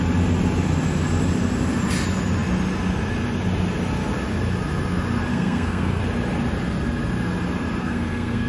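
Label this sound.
diesel train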